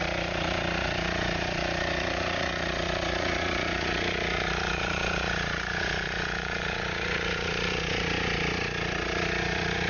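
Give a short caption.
Power weeder's small engine running steadily under load as its rotary tines till the soil.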